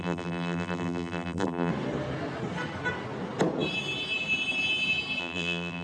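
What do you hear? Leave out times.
Cleaver chopping goat meat on a wooden log chopping block: four sharp chops, spaced unevenly over steady background noise.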